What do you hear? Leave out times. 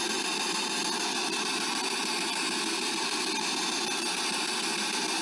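Spirit box sweeping the AM radio band, playing loud, steady hissing static through an external ITC speaker.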